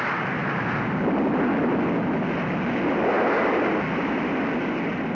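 Heavy rain pouring down in a steady, loud rush that swells and eases slightly.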